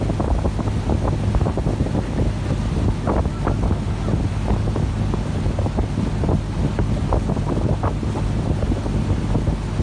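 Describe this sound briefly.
Small abra ferry boat's engine running steadily under way, a constant low hum, with wind buffeting the microphone and frequent short crackles of water against the hull.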